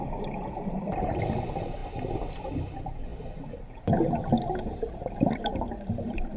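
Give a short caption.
Scuba diver breathing underwater through a regulator.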